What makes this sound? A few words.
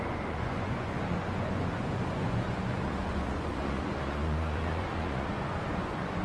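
traffic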